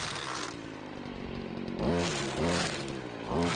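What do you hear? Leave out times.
Stihl FS 56 two-stroke string trimmer mowing grass, its engine rising and falling in pitch as the throttle is opened and eased over and over.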